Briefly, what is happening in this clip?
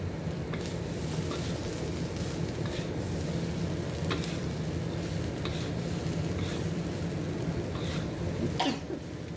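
Chickpeas with dried chillies, onion and curry leaves sizzling in oil in a wok while a wooden spatula stirs and scrapes them, with scattered clicks of the spatula on the pan.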